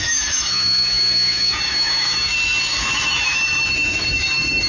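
Freight train rolling past, its wheels squealing on the rails in several steady high-pitched tones over a continuous rumble.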